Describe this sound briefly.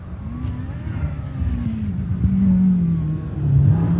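Lancia Delta S4 Group B rally car's turbocharged and supercharged four-cylinder engine revving hard on a gravel stage, its pitch rising and falling with throttle and gear changes.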